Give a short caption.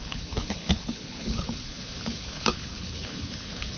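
Soft rustling and a scattering of small clicks and crackles from a hand scratching through a long-haired brown tabby cat's belly fur, over a low rumble.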